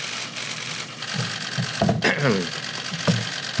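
Many camera shutters clicking rapidly and continuously, a dense press-photographer clatter as a new speaker comes to the podium, with a brief voice about two seconds in.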